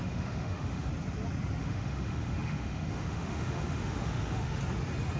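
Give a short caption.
Dense scooter and motorbike traffic crossing a city intersection: a steady low drone of many small engines.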